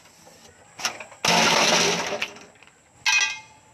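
Handling clatter from a CRT television's plastic cabinet and glass picture tube being moved. A sharp knock about one and a half seconds in is followed by about a second of clatter, then a shorter clink with a ringing note near the end.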